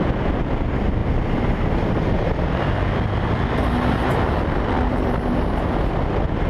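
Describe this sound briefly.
Wind rushing over the camera microphone on a KTM 390 motorcycle, with its single-cylinder engine running under it at a steady cruise.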